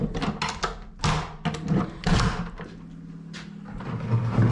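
A door being opened: a few sharp clunks and knocks in the first two and a half seconds, then a softer thud near the end.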